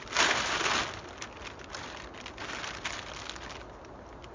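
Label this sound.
tarp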